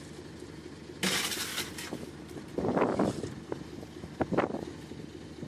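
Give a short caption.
Concrete mixer truck running steadily with its drum turning, while shovels scrape and knock against wet concrete and stones in the formwork.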